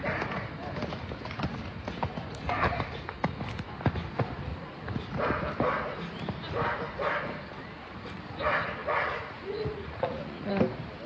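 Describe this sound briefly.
Horse cantering on a sand arena: a steady run of dull hoofbeats.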